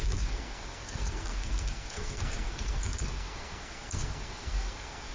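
Typing on a computer keyboard in short bursts of keystrokes, entering a formula.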